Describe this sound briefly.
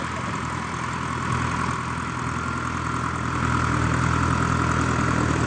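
John Deere 5100R tractor's four-cylinder diesel engine running steadily under load while pulling a two-furrow plough through the soil.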